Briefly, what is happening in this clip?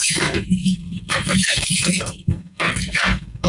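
Kitchen knife cutting a raw carrot into strips on a plastic cutting board: a run of irregular cutting strokes, each a short scrape ending in a tap on the board.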